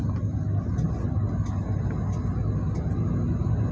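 Steady low rumble of a coach bus running, heard from inside the passenger cabin.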